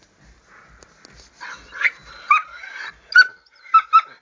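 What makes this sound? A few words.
dog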